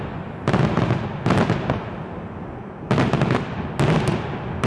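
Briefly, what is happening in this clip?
Daylight fireworks display.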